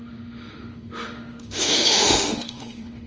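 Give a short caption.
Eating Neoguri instant ramyeon.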